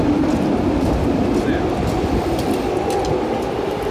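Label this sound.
vehicle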